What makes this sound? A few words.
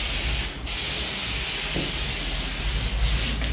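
aerosol can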